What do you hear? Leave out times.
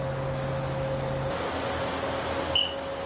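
Steady shipboard machinery noise on a frigate's deck: a constant whine over a rushing hum.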